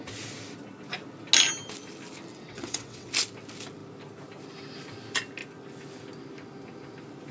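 Kitchen clean-up handling sounds: a handful of short clatters and crinkles as a metal spoon and utensils are moved and a sheet of plastic wrap is pulled out and spread on a wooden board, the loudest about one and a half seconds in and again about three and a half seconds in, over a faint steady hum.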